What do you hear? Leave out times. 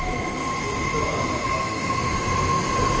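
Kobe Municipal Subway 6000-series train pulling slowly away from the platform: a steady electric whine from its drive over the low rumble of the cars, growing louder as it gathers speed.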